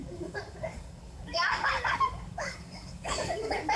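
Children's voices calling out and laughing while they play, with no clear words: two louder outbursts, one about one and a half seconds in and one near the end.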